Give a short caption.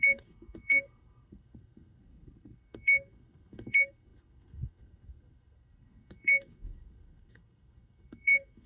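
70mai A200 dashcam's button beeps as its settings menu is stepped through: about fourteen short, identical high beeps at irregular intervals, singly and in quick pairs, each with the click of the pressed button.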